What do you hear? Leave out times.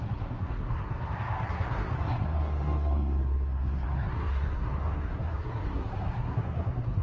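Wind buffeting a handlebar-mounted action camera's microphone over the running 1994 Kawasaki Vulcan 500's parallel-twin engine as the motorcycle rides in city traffic.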